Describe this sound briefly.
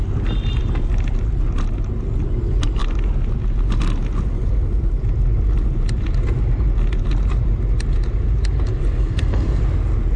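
Wind rushing over the microphone of a moving bike, together with tyre noise on a concrete road and scattered small rattles and clicks.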